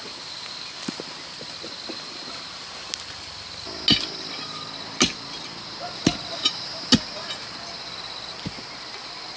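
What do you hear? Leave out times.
Steady chirring of insects.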